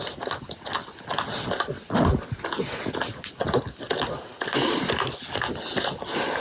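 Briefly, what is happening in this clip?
A dog licking a person's face up close: a run of quick, irregular wet licks and mouth smacks.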